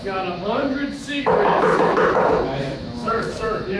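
Voices on a stage, with words too unclear to make out; a louder voice breaks in about one and a half seconds in.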